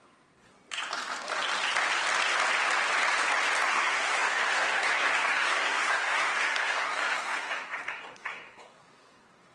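Audience applauding, starting about half a second in, holding steady, then dying away near the end.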